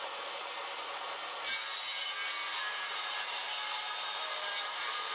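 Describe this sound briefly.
Table saw ripping a solid oak board along the fence. The blade spins free with a steady high whine.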